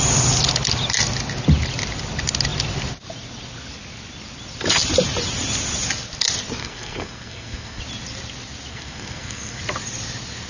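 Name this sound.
fishing reel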